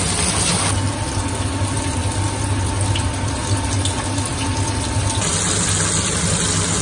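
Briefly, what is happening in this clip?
Powder-coated chicken wings frying in hot oil in a pan.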